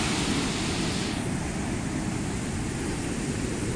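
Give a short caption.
Steady rush of ocean surf breaking on a sand beach, with a rumble of wind on the microphone.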